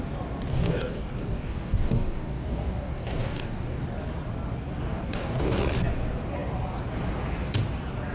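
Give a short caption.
Cardboard card boxes being handled and unpacked from a case: a handful of scattered knocks, taps and scrapes over a steady low background hum.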